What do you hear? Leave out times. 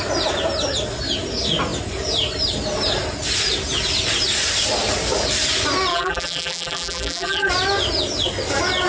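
Free-range chickens clucking and calling.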